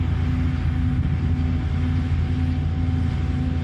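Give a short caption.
Diesel engines of a JCB tracked excavator and a dump truck running steadily as the truck reverses into position beside the excavator.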